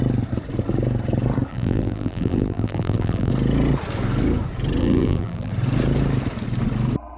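Honda TRX200SX quad's single-cylinder four-stroke engine running loud up close as it wades through deep water, its note swelling and easing, with water churning and splashing around it. Near the end the sound drops suddenly to a much quieter steady hum.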